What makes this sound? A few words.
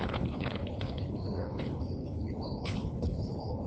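insects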